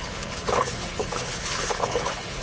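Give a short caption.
Cashews, almonds and chicken pieces tipped out of a clay pot onto a ceramic plate: scattered light taps and clicks as nuts drop and the pot touches the plate, over a steady low hum.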